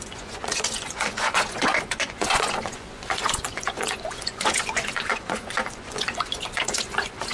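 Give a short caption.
Water dripping in quick, irregular drips from a cut PEX hot-water line: the last water left in the line after the supply was shut off. A few sharper knocks stand out among the drips.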